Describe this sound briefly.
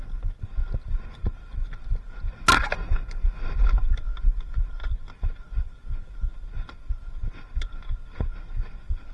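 Mountain bike on a dirt forest trail, heard from a handlebar-mounted camera: a continuous low rumble and thumping of the frame and wheels over rough ground. It is first pushed uphill.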